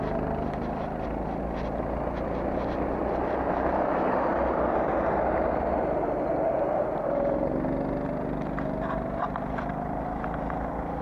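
Motor traffic passing on a city street: engine and tyre noise swells to its loudest about halfway through and eases off as the vehicles go by. Faint footsteps of someone walking, and two short sharp clicks near the end.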